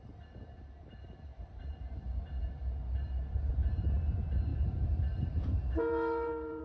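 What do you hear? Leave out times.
Canadian Pacific diesel locomotive sounding its multi-chime air horn in a series of blasts.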